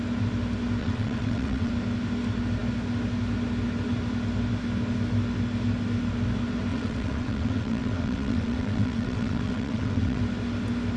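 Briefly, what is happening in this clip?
A steady mechanical hum: a low, even drone with a faint hiss, unchanging throughout.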